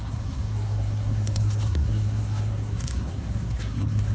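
Small metal pry tool clicking and scraping against the hot-glued lid of a wooden crate as it is worked open, a handful of sharp clicks over a steady low hum.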